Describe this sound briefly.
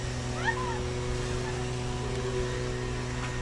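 A steady low hum with a few constant tones running under an even background hiss.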